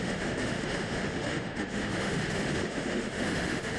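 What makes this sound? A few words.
motor scooter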